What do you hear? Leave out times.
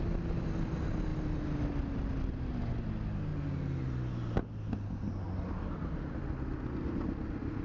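Motorcycle engine slowing down.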